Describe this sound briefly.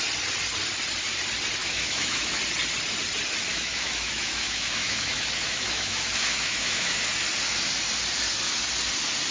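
Steam-cleaner wand hissing steadily as it sprays steam onto a car, with a low steady hum beneath.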